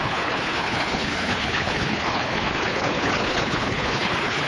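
A steady rush of ocean surf mixed with wind noise on the microphone, even and unbroken throughout.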